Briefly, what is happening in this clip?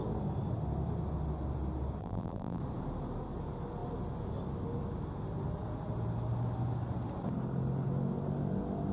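Heavy rain and road traffic on a wet road: a steady rush of rain and tyre noise.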